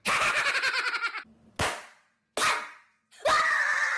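A man's fast, staccato laughter, then two short vocal bursts, then a long, loud yell that starts near the end.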